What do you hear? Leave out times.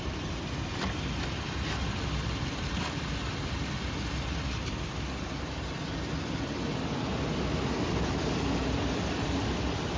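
Toyota Sequoia's V8 engine running at low speed: a steady low rumble.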